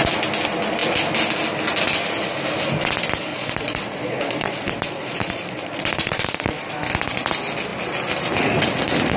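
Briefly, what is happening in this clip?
MIG (GMAW) welding arc on steel pipe: a steady frying hiss with frequent sharp crackles and pops of spatter.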